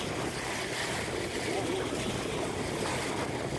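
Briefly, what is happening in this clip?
Wind buffeting the microphone over the steady rush and splash of water along a moving boat's hull and bow wave.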